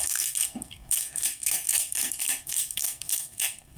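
Salt being dispensed from a hand-held salt bottle over an oiled ceramic baking dish: a run of short rasping bursts, about three a second.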